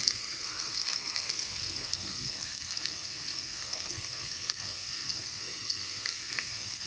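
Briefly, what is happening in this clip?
Sliced onions sizzling in hot oil in a pot as they fry toward brown: a steady frying hiss with scattered small pops and crackles.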